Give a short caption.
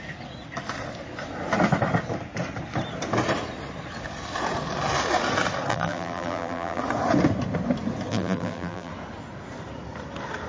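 Skateboard wheels rolling on rough concrete, with several sharp clacks of the board striking the ground.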